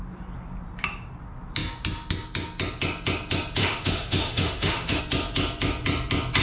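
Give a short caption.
Hammer tapping on metal.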